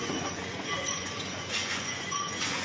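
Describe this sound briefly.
Dosas sizzling on a hot flat iron griddle, with a metal spatula scraping and knocking against the griddle in scattered short clicks over a steady hiss.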